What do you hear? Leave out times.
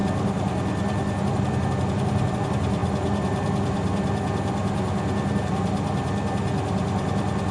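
Laser engraving machine running while it engraves glass.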